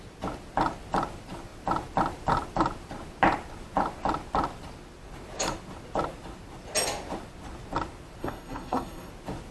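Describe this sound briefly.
Knife chopping pickles on a cutting board.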